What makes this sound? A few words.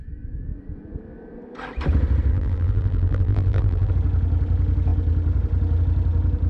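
ATV engine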